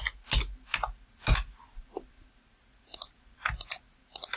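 Computer keyboard keystrokes: four sharp strikes about half a second apart, typing in a four-digit number. A few lighter clicks in quick pairs follow near the end.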